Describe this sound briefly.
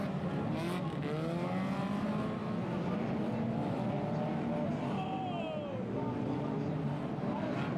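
Several banger-racing cars' engines running and revving together, their pitches repeatedly rising and falling and overlapping.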